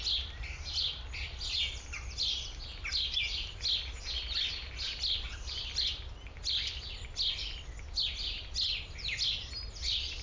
Vierhuisterweg, Rohel, Nederland - early morning birds in Rohel, Fryslãn
i woke up to pee and, hearing the birds outsde, switched on my recorder and went back to sleep for another hour or so.
Spring has just begun, not all birds have returned yet, the blackhat is the latest arrivalk. Enjoy